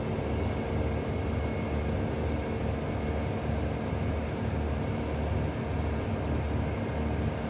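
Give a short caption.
An engine running steadily.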